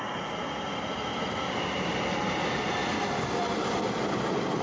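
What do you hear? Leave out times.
AnsaldoBreda P2550 light-rail train pulling into a station and braking to a stop. Its electric drive whines, falling in pitch as it slows, and the wheels squeal high briefly near the stop, after which a steady hum stays.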